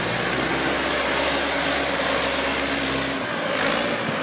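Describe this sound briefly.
Ursus 5314 tractor's turbocharged diesel engine running under load as its front loader pushes snow.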